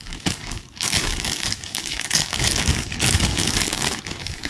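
Crinkling and rustling as a hand rummages to get out a ready-tied carp rig: a quick crackle of many small clicks, busiest from about a second in and stopping just before the end.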